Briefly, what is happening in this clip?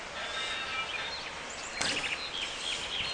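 Fast, rocky river rushing with a steady, even noise.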